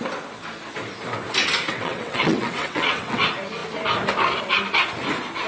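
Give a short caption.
A dog panting and whimpering as it plays tug-of-war with a toy, with many short scuffs and rustles.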